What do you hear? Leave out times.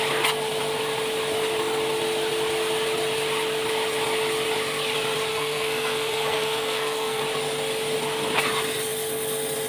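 Pressure washer running steadily with a constant hum, its jet hissing as it blasts water through the fins of a clogged engine radiator core.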